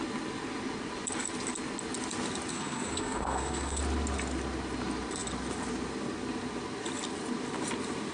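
Hand stitch repair of a leather baseball glove: scattered light clicks and small metallic ticks as a metal lacing needle and lace are worked through the leather, over a steady low room hum.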